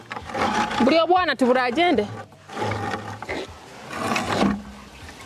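Goats bleating: a loud, quavering call about half a second in, followed by rougher, shorter calls later.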